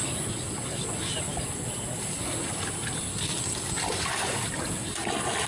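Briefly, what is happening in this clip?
Water splashing in short bursts as a seine net is drawn through a fish pond.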